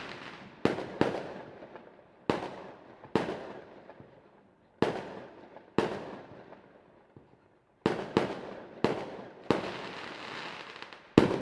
Fanshucuo, Shuilin Township - Fireworks sound
Fireworks sound, Firecrackers, Small village, Traditional New Year
Zoom H2n MS +XY